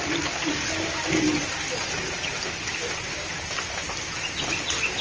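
Light rain falling, a soft even patter with scattered drip ticks. Near the end a run of short, evenly spaced high chirps begins.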